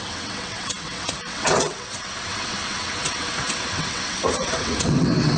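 Vango remote-canister gas stove hissing as gas flows from the burner, with a string of sharp clicks as it is lit. About four and a half seconds in, a lower rushing sound joins the hiss as the flame catches.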